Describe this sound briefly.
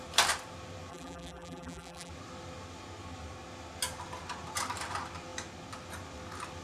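Oysters in the shell grilling on a gas cassette grill: scattered sharp pops and crackles from the heating shells and juices.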